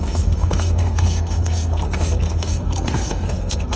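Basset hounds licking whipped cream out of paper cups, with quick wet tongue smacks and small clicks against the cup walls, over a low steady hum.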